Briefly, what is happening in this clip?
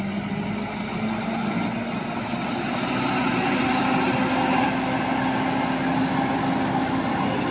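Diesel engine of a heavy-haul tractor truck pulling a multi-axle hydraulic trailer.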